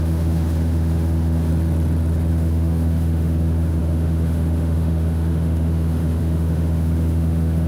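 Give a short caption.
Steady drone of a high-wing light aircraft's engine and propeller heard from inside the cabin in cruise, a deep even hum that holds one pitch throughout.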